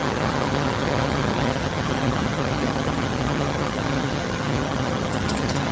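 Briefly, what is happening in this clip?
Steady flight-deck noise of a Dornier 328Jet in flight.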